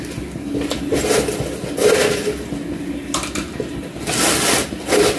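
Clear plastic bag crinkling and rustling as it is handled and opened, in several short rustles.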